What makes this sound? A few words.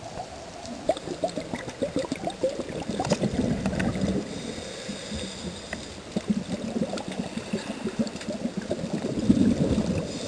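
scuba bubbles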